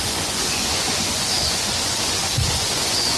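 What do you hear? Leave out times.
Steady rushing of a rocky stream.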